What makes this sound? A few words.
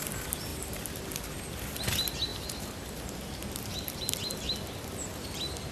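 songbird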